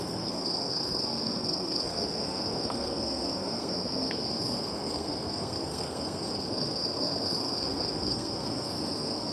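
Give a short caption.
A night insect chorus: a steady, finely pulsing high trill.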